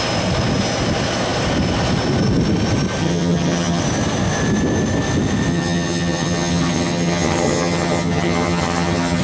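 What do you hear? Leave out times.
Jet aircraft engines running loud and steady.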